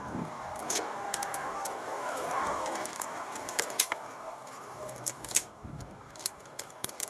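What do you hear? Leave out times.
Small knife blade picking and scraping at the plastic sealing tape around the rim of a metal tin, with scattered clicks.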